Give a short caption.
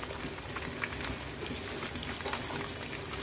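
Mutton pieces sizzling and bubbling in oil and their own juices in a wok, stirred with a spatula.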